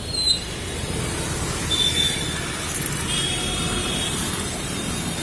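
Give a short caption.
Road traffic noise heard from a moving vehicle: a steady, loud rumble of engines and tyres.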